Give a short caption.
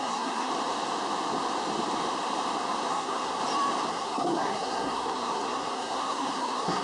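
Steady rushing of a river waterfall in flood, its water about eight feet above normal and churning over the drop.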